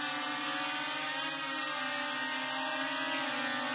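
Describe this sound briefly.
DJI Mavic Pro quadcopter with propeller cages fitted, hovering: a loud whine from its four motors and propellers, many tones held steady with slight wavering in pitch as it holds position. The small caged props make the motors spin too fast and work very hard, and the owner says it doesn't sound right.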